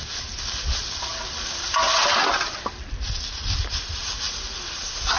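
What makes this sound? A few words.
hay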